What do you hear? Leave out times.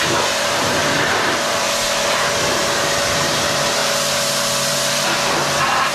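Pressure washer (jet wash) running steadily, its motor and pump humming under the hiss of the water jet blasting grime off a stainless steel shower box.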